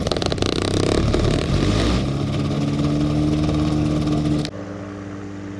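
Rotax 582 two-stroke engine on a Spectrum Beaver ultralight, pull-started by hand: it catches at once, runs roughly with rapid firing for about two seconds, then settles into a steady run. About 4.7 s in the sound cuts abruptly to a quieter, steady engine drone.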